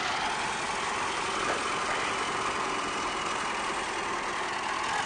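Diesel engine of a DT-75 crawler tractor, a combine harvester's engine fitted in place of the original, running steadily.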